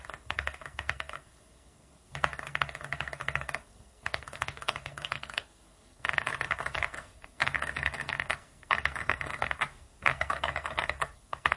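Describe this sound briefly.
Aula F75 mechanical keyboard with Leobog Reaper switches and MOA-profile keycaps being typed on. First come separate keystrokes, as when the large stabilized keys are pressed one at a time.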